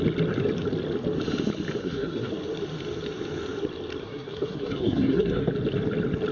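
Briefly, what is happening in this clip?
Scuba diver breathing through a regulator underwater.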